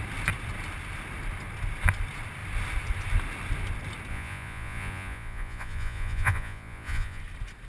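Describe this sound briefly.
Downhill mountain bike ridden fast on a dry dirt trail: steady wind and tyre rumble on a helmet-mounted camera, with frequent sharp clacks and knocks as the bike rattles over bumps.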